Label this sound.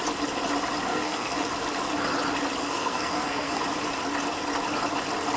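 frog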